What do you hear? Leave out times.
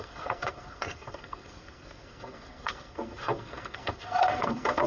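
Rubber hoses and wiring being pulled out of a car's engine bay by hand.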